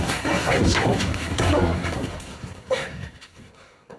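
A person's wordless, breathy vocal sounds, short and broken, with a single thump about one and a half seconds in; the sounds die away over the last second or two.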